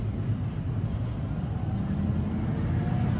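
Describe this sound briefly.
Steady low rumble of vehicle engines and road traffic.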